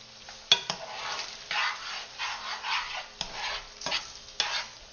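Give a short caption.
Chopped vegetables sizzling in a frying pan while a spoon stirs and scrapes them against the pan.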